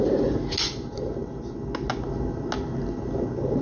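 Folding knives being handled and set down on a mat: one sharp click a little under a second in and a few fainter clicks and taps after it, over a low steady background rumble.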